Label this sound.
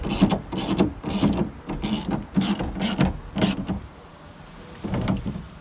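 ratchet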